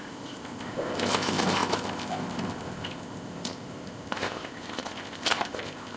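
Wet kitchen handling: a swell of sloshing, pouring liquid lasting a couple of seconds, then several sharp clicks and knocks.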